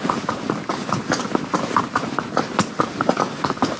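A horse's hooves clip-clopping on a gravel road, an uneven run of sharp strikes several times a second.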